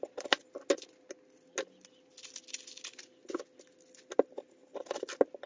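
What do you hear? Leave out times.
Dry papery skin being peeled off brown onions by hand, crackling and rustling in irregular bursts, with light knocks of the onions on a plastic chopping board.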